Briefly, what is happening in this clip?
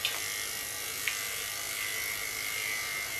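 Electric dog grooming clippers running with a steady buzz and a high whine as they cut through a toy poodle puppy's coat.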